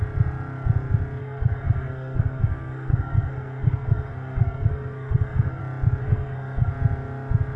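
Horror film score: a low, heartbeat-like double thump repeating a little faster than once a second over a steady, sustained drone. In the last second a harsh swell of noise builds up and then cuts off suddenly.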